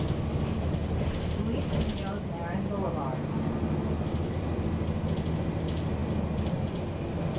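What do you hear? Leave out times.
Cummins ISL inline-six diesel engine of a NABI 416.15 transit bus, heard from the rear seats close to the rear-mounted engine: a loud, steady low drone with shifting low tones. Short rattles and clicks from the bus body come through now and then.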